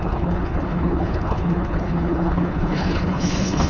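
Steady low mechanical drone with a constant hum and faint rapid high ticking; a brief high hiss comes in near the end.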